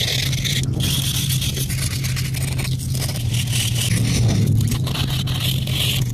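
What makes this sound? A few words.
sandpaper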